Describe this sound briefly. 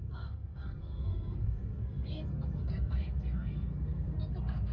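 Cabin noise inside a moving Toyota HiAce van: a steady low rumble of engine and road while it drives, with people talking quietly over it.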